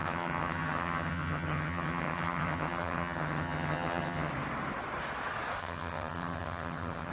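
Road traffic: a car's engine hum and tyre noise as it passes close by, loudest in the first couple of seconds and easing after about three seconds, over a steady traffic wash.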